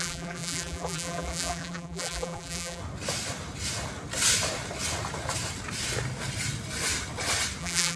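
Rhythmic swishing, scratching brush strokes, roughly two a second and uneven in strength, of a brush worked against a wall or pavement.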